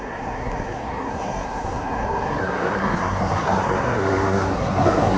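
Diesel multiple-unit passenger train approaching along the line, its engine hum and wheel-on-rail rumble growing steadily louder as it nears.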